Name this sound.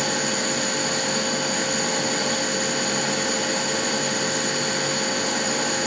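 electrical hum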